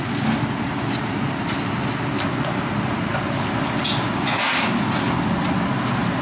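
Metal tongs clicking and scraping on a griddle and a perforated steel rack as a hotteok is turned in shallow oil and lifted out, with the loudest scrape about four and a half seconds in. Under it, oil sizzles faintly over a steady low background rumble.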